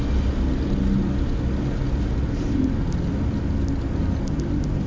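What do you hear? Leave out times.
Car driving at a steady speed, heard from inside the cabin: a continuous low engine hum and tyre and road rumble.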